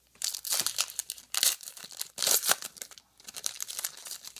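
Foil wrapper of a trading card pack being torn open and crinkled by hand, in a series of short, irregular crinkling rustles.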